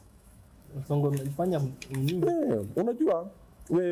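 A man's voice talking at the table, starting about a second in after a short lull.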